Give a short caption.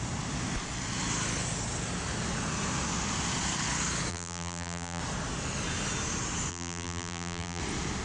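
Road traffic: motorbikes and other vehicles passing one after another over a steady low rumble.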